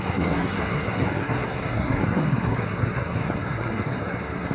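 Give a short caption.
Leslie Locke "Play it Again Sam" DF-361 ceiling fan running with a steady hum.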